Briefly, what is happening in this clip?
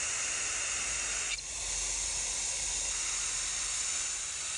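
Aerosol can of silicone spray hissing steadily as its nozzle is held down, coating plywood with a waterproofing layer.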